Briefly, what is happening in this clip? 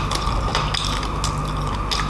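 Close-miked biting and chewing of deep-fried crispy pork knuckle, its crackling skin crunching in irregular sharp crackles throughout, over a steady faint hum.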